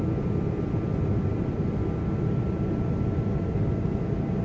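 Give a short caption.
Steady cabin noise of a jet airliner in flight: an even rumble of engines and airflow, with a faint steady hum and a thin higher whine running through it.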